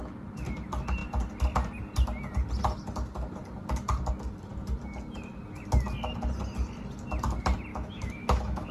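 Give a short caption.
Typing on a Mac keyboard: quick, irregular key clicks throughout, with short bird chirps scattered in the background.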